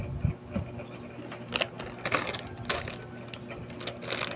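Plastic snack wrappers crinkling and crackling in irregular bursts as packets are handled, over a steady low hum.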